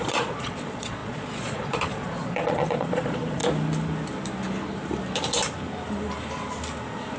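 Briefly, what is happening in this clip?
Scattered sharp clicks and light scrapes of a metal utensil against boiled scallop shells while the meat is pried out, a dozen or so at irregular intervals.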